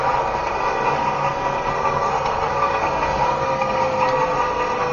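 Recorded V200 diesel engine sound idling steadily, played by a LokSound model-locomotive sound decoder through its small loudspeaker. A thin, faint squeal tone sits over it, gently rising and then falling: the decoder's curve (flange) squeal sound.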